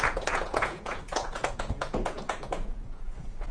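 Audience applauding, the clapping stopping abruptly about two and a half seconds in.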